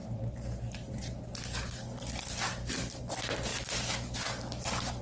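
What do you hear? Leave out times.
Thick white slime being kneaded, pressed and stretched by hand as soft silk clay is worked into it.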